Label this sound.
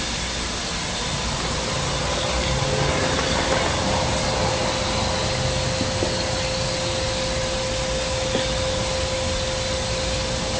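recording hiss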